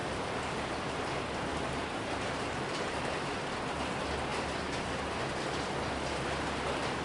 大仁街, Tamsui District - Rain and Thunder
Rain and Thunder
Zoom H2n MS+XY